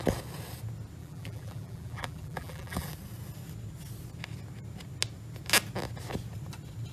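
Cross-stitch needle poking through aida fabric with sharp clicks and embroidery floss drawn through after it with short rasps, several stitches in a row. A low steady hum runs underneath.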